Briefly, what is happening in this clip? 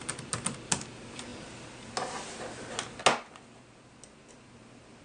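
Laptop keyboard keys being typed in a quick run of clicks.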